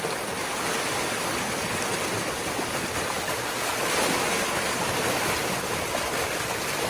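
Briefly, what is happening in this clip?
Floodwater rushing and splashing through a breach opened in a beaver dam, a steady torrent pouring down into the channel below.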